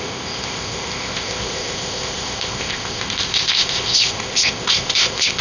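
Small clicks and scraping of an Audio-Technica ATR3350 lavalier mic's battery housing being handled and screwed back together after an LR44 battery is slipped in. Only faint ticks at first, then a quick run of sharp clicks and scrapes in the last two seconds.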